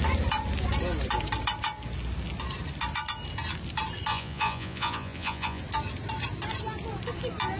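Butter sizzling on a hot flat iron griddle under a stack of fried eggs, while a metal spatula scrapes and taps the griddle plate in repeated sharp, ringing clicks.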